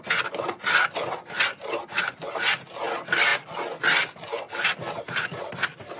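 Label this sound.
hand scraper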